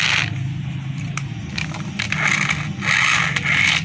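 Plastic toy car chassis scraping and sliding on a tile floor as it is moved and turned over by hand: a few short scrapes, one right at the start and several near the end, over a low steady hum.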